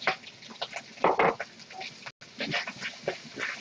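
Scattered clicks and knocks of kitchen utensils: long chopsticks against a wok and a plastic container being handled. The loudest knock comes about one and a half seconds in.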